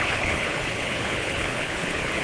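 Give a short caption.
Steady, even ride noise of a Yamaha scooter under way, with wind and engine blended into one hiss, and a faint high whine that slides slightly lower early on.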